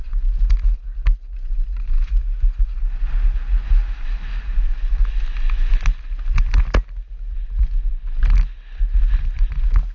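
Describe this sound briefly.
Downhill mountain bike descending a rough dirt and rock trail, heard from a camera mounted on the bike: wind buffeting the microphone and tyres rumbling over the ground, with sharp clacks and rattles of chain and bike over bumps.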